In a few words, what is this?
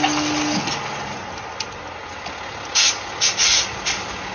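garbage truck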